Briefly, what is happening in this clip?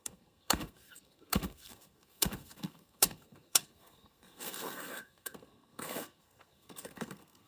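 A large knife chopping into the husk of a young green coconut: a series of sharp chops at uneven intervals.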